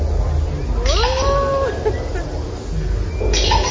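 A rider's voice: a rising, drawn-out whine-like "oooh" held for under a second, over a steady low rumble, with two short hisses.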